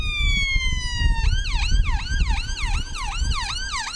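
Ambulance siren passing: a slow wail falling in pitch, which switches about 1.2 seconds in to a fast yelp of about three cycles a second, over a low steady rumble.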